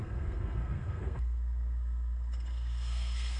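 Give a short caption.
Push buttons on a train sleeping-car roomette's wall control panel clicking.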